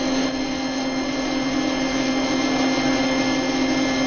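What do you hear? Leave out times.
Forge air blower running with a steady, unchanging hum and a faint whine, blowing the coal fire.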